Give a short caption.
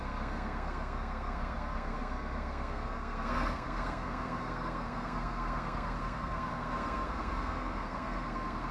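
A heavy truck's engine running steadily.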